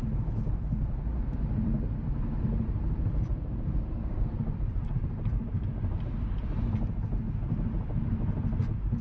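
Inside the cabin of a 2016 Cadillac ATS-V coupe cruising at highway speed on winter tires: a steady low rumble of tyre and road noise mixed with the drone of its twin-turbo V6.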